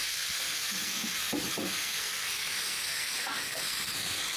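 Beef mishikaki skewers frying in butter in a hot pan, giving a steady sizzle.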